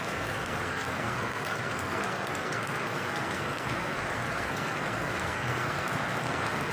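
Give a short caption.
Steady rain falling on banana plants and leafy trees: an even hiss dotted with many small drop ticks, holding the same level throughout.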